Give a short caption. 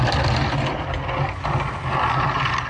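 Pickup truck with a front snowplow blade driving past on a snowy street, its engine a steady low hum.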